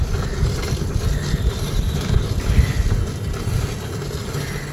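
Water buffalo being milked by hand into a steel bucket part full of milk: streams of milk squirting into the bucket, under an uneven low rumble of wind on the microphone that eases in the second half.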